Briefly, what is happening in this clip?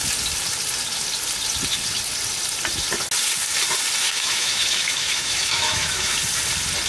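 Chopped onions sizzling steadily as they fry in hot oil in a steel karahi, with a few sharp clicks now and then.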